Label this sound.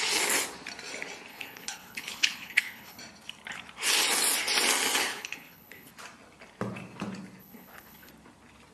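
slurping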